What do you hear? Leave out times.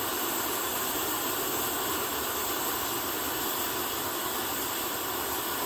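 Homemade turbo burn barrel running like a turbojet: its 6.0 Powerstroke diesel turbocharger spins steadily with a high whine over a loud, even rush of air and burning fire.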